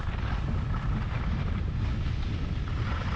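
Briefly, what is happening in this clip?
Skis scraping over hard, icy piste in a run of turns, each turn a swell of scraping noise that rises and fades.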